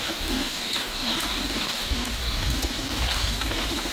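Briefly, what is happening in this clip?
A bird cooing in a run of repeated low notes, with a few sharp knocks.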